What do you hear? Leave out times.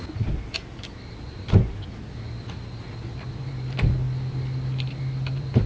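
Hex key loosening the screws of a Norton Commando's aluminium timing cover: a few faint, scattered metal clicks.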